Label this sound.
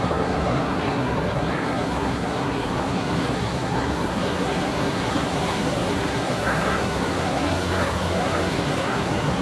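ambience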